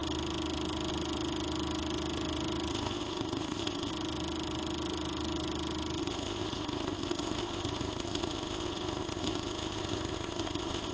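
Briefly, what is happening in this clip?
Super 8 film projector running: a steady mechanical whirr with a constant hum that does not change.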